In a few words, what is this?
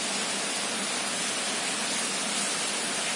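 background hiss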